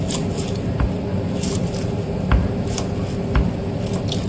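Chef's knife chopping through soft food onto a wooden cutting board: a few sharp knocks at irregular intervals over a steady low hum. The cook says the knife is not sharp.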